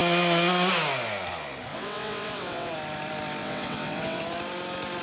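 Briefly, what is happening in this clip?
Two-stroke chainsaw cutting into a beech trunk.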